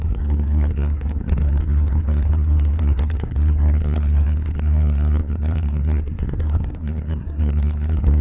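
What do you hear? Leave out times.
Steady low rumble of wind buffeting the microphone of a bicycle-mounted camera while riding, mixed with road vibration.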